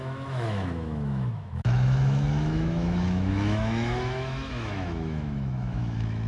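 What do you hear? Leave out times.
Car engine revving hard, its pitch climbing and dropping back several times, over the rushing hiss of spinning tyres in a smoky burnout.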